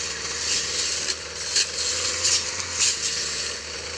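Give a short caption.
Engine-driven brush cutter running at high speed, cutting grass, with a steady wavering engine note and frequent small ticks of cut material.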